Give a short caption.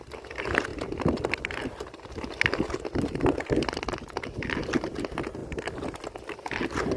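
Ice-skate blades carving and gliding on clear black lake ice.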